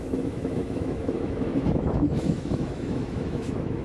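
Passenger train running along the track, heard from an open carriage window: a steady rumble of wheels on rails with wind buffeting the microphone.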